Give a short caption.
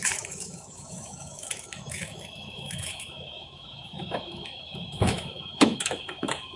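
Handling noise from a hand-held phone: scrapes, rubs and clicks as it is carried.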